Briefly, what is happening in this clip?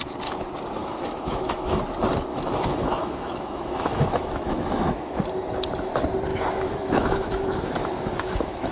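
Close rustling and knocking of clothing, ropes and leaves against a body-worn camera as a climber reaches and works.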